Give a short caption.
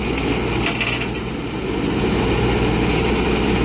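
Hitachi hydraulic excavator's diesel engine running under hydraulic load, its note changing several times.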